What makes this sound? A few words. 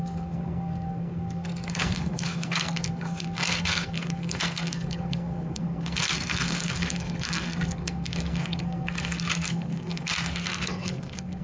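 cling film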